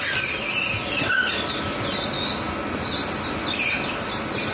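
Corn-puff extruder running, with a dense, continuous stream of rapid high-pitched squeaks and crackles as the heated, compressed corn meal puffs out of the die ("snap, crackle, pop"), over the steady running noise of the machine.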